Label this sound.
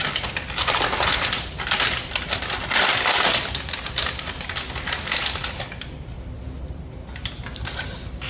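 wrapper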